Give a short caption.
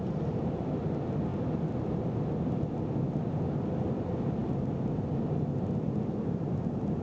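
Steady low rumble of road and wind noise inside a car's cabin while cruising on a highway.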